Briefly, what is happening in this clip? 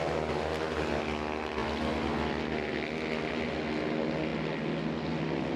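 Four racing quad bikes' engines running hard together on a dirt speedway track, a continuous loud engine din whose pitch keeps rising and falling as the riders throttle on and off.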